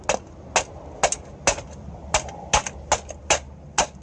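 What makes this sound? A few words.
hammer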